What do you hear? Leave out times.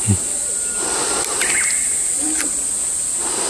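Steady high-pitched drone of insects in the surrounding woodland.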